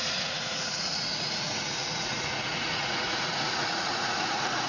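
The gas-producer jet engine of a turboshaft go-kart, run without its power turbine, running steadily with an even rush of jet noise.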